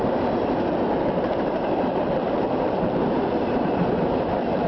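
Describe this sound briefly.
BNSF freight train's tank cars rolling past at speed: a steady, loud rumble and rattle of steel wheels on rail, with faint high wheel squeals now and then.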